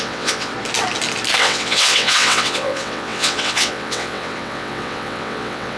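Crinkling and tearing of a small foil Pokémon card pack being opened by hand, a run of sharp crackles that is loudest about two seconds in and stops after about four seconds.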